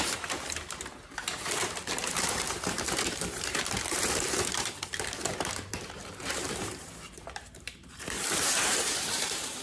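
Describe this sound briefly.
Wrapping paper being pulled off a potted plant by hand, rustling and crinkling.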